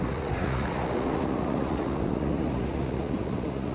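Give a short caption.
Ocean surf washing in and breaking around a wader, with wind buffeting the microphone.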